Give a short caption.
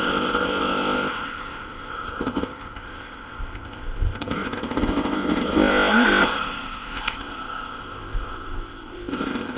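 Dirt bike engine revving up and down again and again as the bike is ridden over a rough dirt trail, heard from on board, with scattered knocks and rattles from the bumps.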